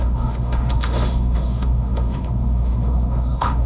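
Someone eating from a takeout container: scattered faint clicks and taps of utensil and container, with a slightly sharper tick near the end, over a steady low hum.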